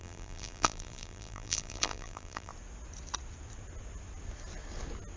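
Several sharp metallic clicks and light rattles as fishing pliers work a crankbait out of a bowfin's mouth, over a steady low rumble.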